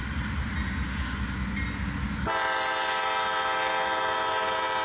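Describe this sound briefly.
Horn of a pair of GE AC4400CW diesel locomotives blowing three blasts.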